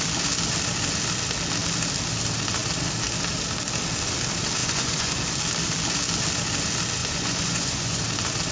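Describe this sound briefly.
Sirloin steak sizzling steadily on a charcoal grill, an even hiss with fine crackling.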